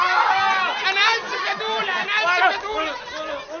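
Several women's voices shrieking and crying out at once in overlapping high-pitched screams of fright.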